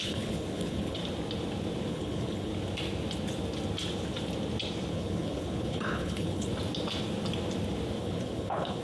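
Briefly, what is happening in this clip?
Bacon frying in a skillet: a steady sizzle broken by irregular sharp pops and crackles of spitting grease.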